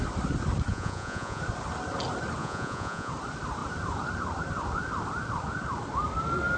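Emergency vehicle siren sounding a rapid up-and-down yelp, about three cycles a second, which switches near the end to one long rising tone.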